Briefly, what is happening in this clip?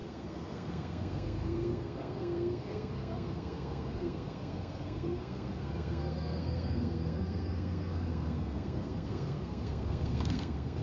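New York City transit bus in motion, heard from inside the cabin: steady engine and road rumble.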